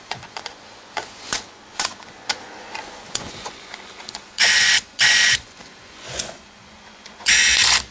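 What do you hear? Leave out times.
Small powered screwdriver whirring in three short bursts, the last the longest and loudest, among light clicks of handling on a laptop's plastic base.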